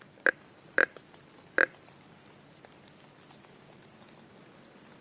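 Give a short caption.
Hunter's hand-blown deer call, sounded to draw a buck in.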